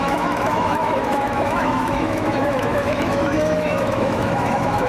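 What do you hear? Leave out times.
A dense, steady babble of many voices talking over one another.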